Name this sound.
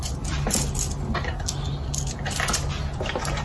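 wire markers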